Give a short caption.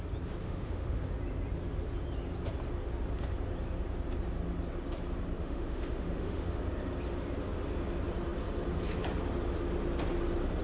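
Diesel locomotive's engine running as it approaches slowly, a steady hum that grows louder, with a few sharp clicks along the way.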